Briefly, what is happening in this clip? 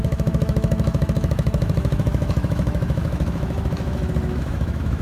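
Yamaha 125 cc single-cylinder four-stroke scooter engine idling through an aftermarket muffler, cold after sitting unused in near-freezing weather.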